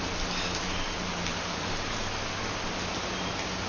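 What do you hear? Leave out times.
Steady rain falling on a veranda and the vegetation around it, with occasional sharper drip ticks and a low steady hum underneath.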